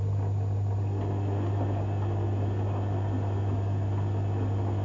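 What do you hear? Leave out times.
Zanussi FJ1093 Jetsystem front-loading washing machine in the wash stage of a cotton cycle.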